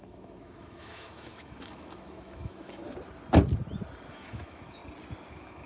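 A car door being shut: one heavy thump about three and a half seconds in, with a few lighter knocks and handling rustle around it.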